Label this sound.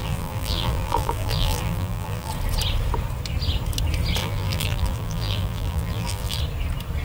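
bird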